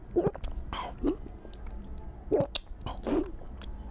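Close-miked biting and chewing of a soft chunk of pork: a string of about six short bites and mouth smacks.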